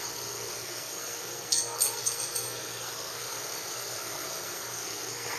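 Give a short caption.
Steady fan-like hum of room ventilation.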